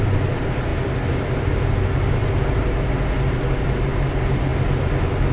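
Steady low background hum of the room, with no distinct sound.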